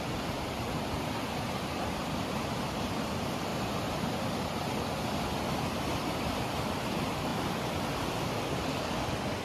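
A river rushing, a steady, unbroken sound of flowing water.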